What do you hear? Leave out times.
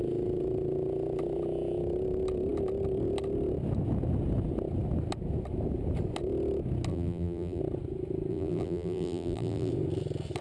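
65cc two-stroke dirt bike engine running at a steady high pitch.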